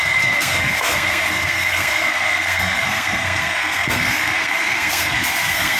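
Steady machine-like background hum with a constant high-pitched whine running through it, and a few faint clicks.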